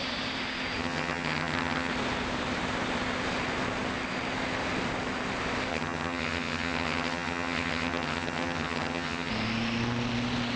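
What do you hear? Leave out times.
Electric motors and propellers of a DJI Flamewheel multirotor drone running in flight, heard close up. A steady hum shifts up in pitch a few times as the motors change speed, under a constant rushing hiss.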